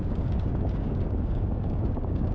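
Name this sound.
vehicle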